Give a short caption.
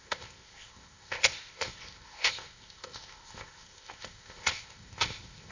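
Machete knocking against bamboo strips as they are trimmed by hand.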